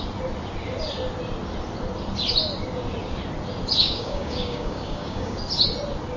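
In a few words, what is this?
bird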